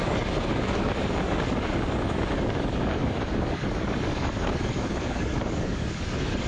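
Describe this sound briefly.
BMW S1000XR motorcycle's inline-four engine running under way, its note rising and falling several times with the throttle, under steady wind rush on the microphone.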